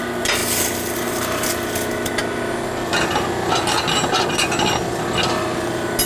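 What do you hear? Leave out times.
Steel tongs clinking and scraping against the blade and the coal in a coal forge fire.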